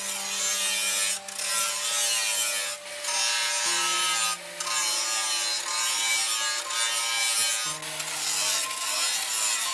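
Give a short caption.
Angle grinder with a flap disc grinding a leaf-spring steel knife blade: a continuous grinding hiss over a motor whine whose pitch wavers as the disc is pressed on and eased off, with a few brief dips in the sound.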